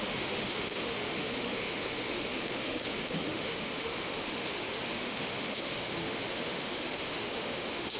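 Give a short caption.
Steady rain falling on a concrete rooftop and balcony, with a few sharper drop ticks here and there.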